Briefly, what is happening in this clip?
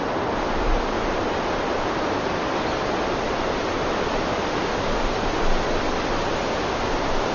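Steady wind noise, an even rushing hiss.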